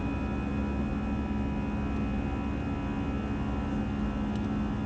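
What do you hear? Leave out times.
Steady cabin noise of an Airbus A320-200 airliner in flight: an even engine drone and rush of air with a constant low hum and fine whining tones, unchanging throughout.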